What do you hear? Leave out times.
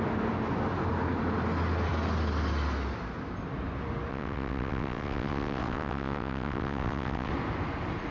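Dennis Dart SLF single-deck diesel buses running and moving off in street traffic.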